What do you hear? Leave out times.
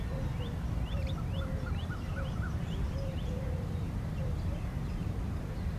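Birds calling over a steady low outdoor rumble.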